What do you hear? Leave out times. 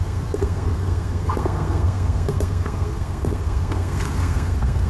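Scattered, irregular clicks of a computer mouse.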